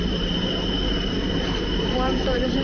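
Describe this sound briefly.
Cafematic automatic drinks machine running as it prepares warm milk.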